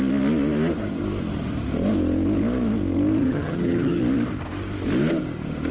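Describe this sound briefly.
Dirt bike engine revving up and down with the throttle while riding a dirt trail.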